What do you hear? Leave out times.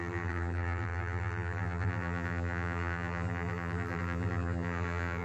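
New Holland TT4.55 tractor's diesel engine running steadily under load as the tractor drives off in high range, first gear.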